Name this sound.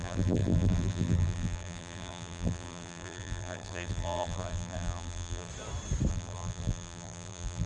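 wind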